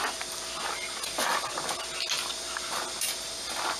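Steel rebar rods clinking and knocking together as they are handled, several short metallic hits, some of them ringing.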